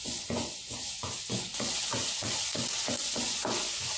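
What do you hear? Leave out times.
Diced onion frying in hot oil in a non-stick pan, the sizzle rising as it goes, with a wooden spatula knocking and scraping it in and stirring.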